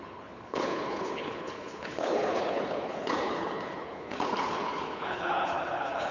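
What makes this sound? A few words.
tennis ball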